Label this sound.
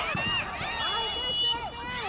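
shouting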